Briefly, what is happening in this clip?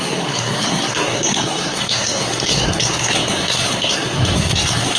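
Hot oil sizzling and bubbling steadily as pastry puffs deep-fry.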